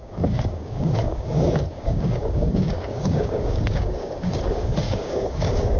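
Footsteps walking through dry fallen leaves, about two steps a second, each step swelling the heavy low rumble on the microphone, with a light rustle and crackle of leaves over it.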